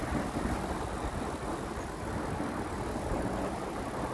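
Steady rush of wind on the microphone and road noise from riding a road bicycle, with no sharp events.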